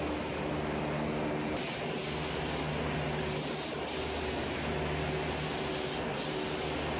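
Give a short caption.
Gravity-feed air spray gun hissing as it sprays epoxy coating onto a condenser coil.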